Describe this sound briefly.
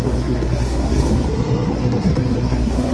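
Heavy machinery running with a steady low rumble and hum.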